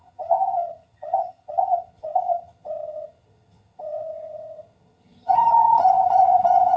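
Zebra dove (Bangkok-line perkutut) singing. It gives five short coos about half a second apart, then a longer one. About five and a half seconds in comes a louder, quicker string of ringing notes, about three a second, that carries on.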